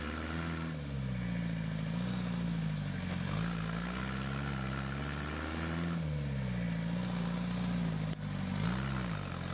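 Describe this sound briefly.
Mini tractor engine working.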